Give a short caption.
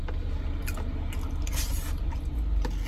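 Plastic spoon scraping and clicking against a plastic bowl of fried rice, with chewing, over a steady low hum.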